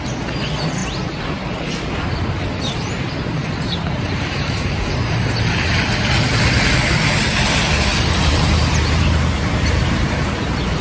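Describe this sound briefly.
City street traffic.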